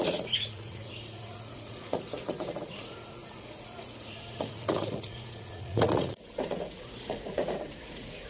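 Spatula stirring and scraping egg-and-potato masala in a metal pot as it fries on a gas burner, with irregular scrapes and knocks against the pot. This is the bhuna stage, the masala being fried down with the eggs and potatoes.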